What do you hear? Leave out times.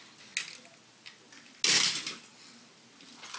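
Small toy cars clattering against one another and against a plastic bin as a baby picks them up and drops them: a few separate clacks.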